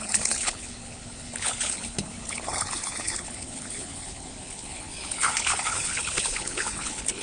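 Hands splashing and sloshing in shallow, muddy paddy water in several short bursts, the longest near the end.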